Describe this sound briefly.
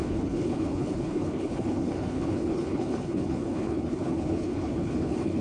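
Steady cabin drone of a Boeing 737-900ER heard from a passenger seat, an even, low hum with no change in pitch or loudness.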